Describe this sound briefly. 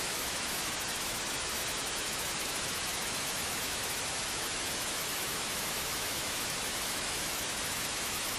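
Steady hiss of static from an RTL-SDR receiver's FM-demodulated audio, tuned to 435.7 MHz. The hiss is strongest in the upper range and does not change.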